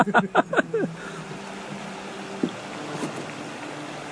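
River water rippling steadily around a drifting boat, an even hiss, with a short burst of a man's voice in the first second.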